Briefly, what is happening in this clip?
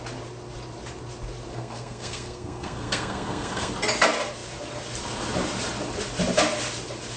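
A cooking utensil scraping and clattering against a pan as eggplant is stirred over the burner.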